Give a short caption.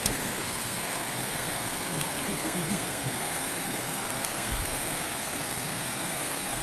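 A shallow rainforest creek flowing steadily over a riffle, a continuous rush of water.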